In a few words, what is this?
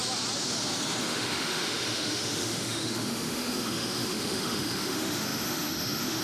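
turbine engine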